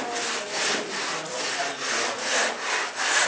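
Hand sanding the edge of a pink rigid foam insulation board: quick back-and-forth scraping strokes, about three a second, with a louder stroke at the start.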